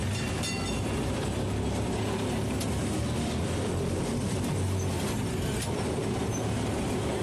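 Electric tram running, heard from inside the driver's cab: a steady rumble of steel wheels on the rails under a steady low hum, with a few faint clicks.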